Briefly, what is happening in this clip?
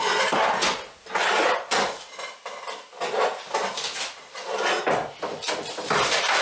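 Old cardboard being pulled up and torn off a wooden plank floor.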